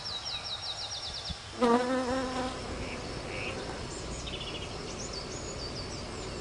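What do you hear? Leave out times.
Summer outdoor ambience: insects trilling steadily at a high pitch.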